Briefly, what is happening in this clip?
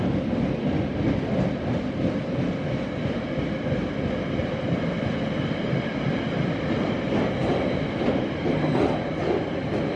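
Freight train's loaded box wagons rolling past at speed, wheels rumbling and clattering on the track.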